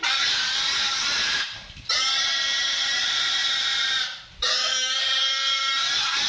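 Piglet squealing in long screams of distress while being castrated with a scalpel, four squeals broken by short gasps for breath.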